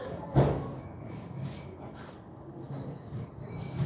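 Noise from neighbours: a single sharp thud about half a second in, with faint voices murmuring.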